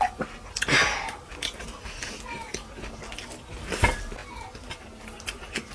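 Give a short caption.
Eating by hand at close range: wet mouth clicks, lip smacks and chewing, with fingers mixing rice and fish curry on the plates.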